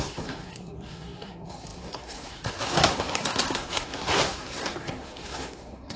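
Paper takeout bag rustling and crinkling as a hand rummages inside it, in short irregular crackles.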